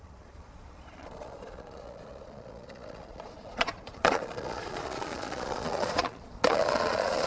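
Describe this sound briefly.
Skateboard wheels rolling over concrete, with sharp clacks of the board popping, hitting and landing several times.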